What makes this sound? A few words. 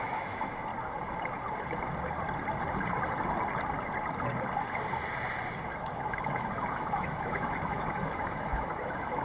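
scuba bubbles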